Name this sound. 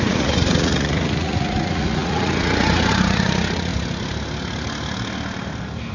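go-kart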